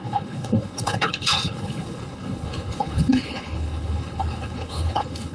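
Metal shovel scraping and clinking against dirt and concrete blocks as it rakes eggs out of a nest: a few scattered scrapes and clicks, the sharpest about one and a half seconds in, with a single knock near the middle.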